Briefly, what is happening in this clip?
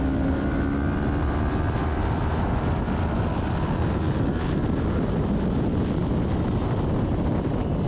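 Kawasaki Ninja 400's parallel-twin engine running hard at racing revs, its pitch rising and falling with throttle and gear changes through the corners, under heavy wind noise on the onboard microphone.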